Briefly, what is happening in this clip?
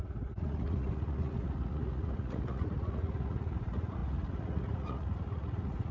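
Tractor engine running steadily while pulling a cotton planter through a field.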